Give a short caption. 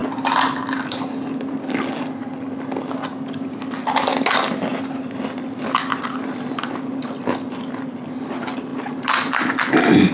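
Crisp panipuri (golgappa) shells being cracked open, bitten and chewed by two people: irregular sharp crunches scattered throughout, over a steady low hum.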